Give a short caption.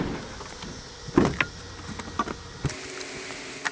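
Wooden honey supers knocking and bumping as they are carried and set down on a stack in a utility trailer: a few scattered knocks.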